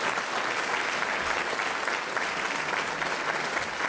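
Audience applauding steadily in a hall: dense, continuous clapping from many hands.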